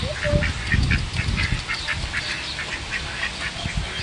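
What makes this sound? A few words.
duck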